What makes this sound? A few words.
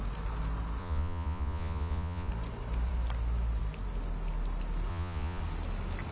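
vehicle engine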